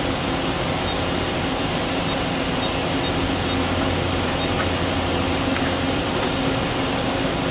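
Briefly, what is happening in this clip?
Spindle of a 2001 Okuma MA-50HB horizontal machining center, with a CAT-50 tool holder in it, running unloaded at high speed, commanded to 6,000 rpm.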